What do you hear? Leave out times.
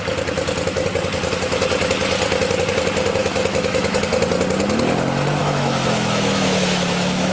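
Arctic Cat ATV engine running at low revs with a fast, even chug.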